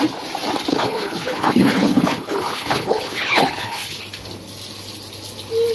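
Water splashing and sloshing in a tub that holds a soaked blanket as a child shifts around sitting in it. The splashing is busiest for about four seconds, then dies down.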